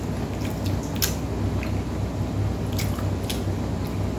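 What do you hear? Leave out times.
Close-up chewing of kubos, Arabic flatbread that has gone chewy and somewhat hard, with scattered sharp clicks and crackles as pieces of the bread are torn and bitten, over a low steady hum.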